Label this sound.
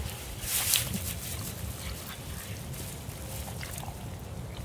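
rustling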